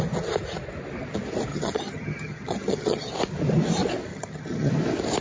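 Pocket knife slicing and dicing a peeled onion on a wooden cutting board: a few sharp knocks of the blade striking the board, with quieter cutting scrapes between.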